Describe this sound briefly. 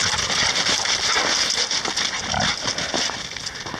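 Bouvier des Flandres dogs squealing and whining with excitement.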